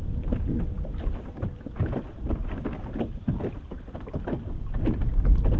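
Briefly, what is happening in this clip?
Wind rumbling on the microphone aboard a fishing boat, with irregular knocks and taps throughout.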